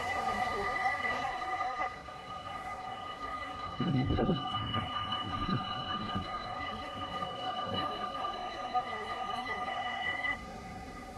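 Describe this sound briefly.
Dutch AHOB level-crossing bells ringing rapidly and steadily.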